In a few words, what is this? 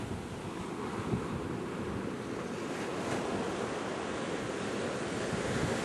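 ocean surf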